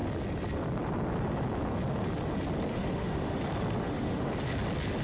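Four Ivchenko-Progress D-18T turbofan engines of an Antonov An-124 Ruslan running at high power as the aircraft rolls along the runway for takeoff: a loud, steady, deep jet noise. Near the end, a higher whine and hiss swell in.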